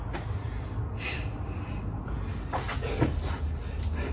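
A man breathing hard from exertion, with short, forceful exhales and gasps every second or so.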